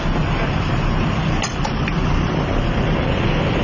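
Sharp metallic clicks, two close together about one and a half seconds in, as the rear door's lock bar and handle on a refrigerated box truck are released and the door is swung open, over a steady low rumble.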